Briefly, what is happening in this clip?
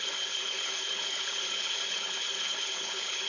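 Kenmore Elite Ovation stand mixer's motor starting up.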